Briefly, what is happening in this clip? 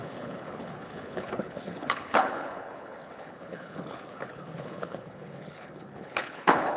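Skateboard wheels rolling on concrete and rough asphalt, with several sharp clacks of boards being popped and landed.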